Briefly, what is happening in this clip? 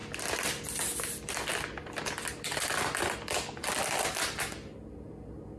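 Blind-bag packaging being torn open and crinkled by hand.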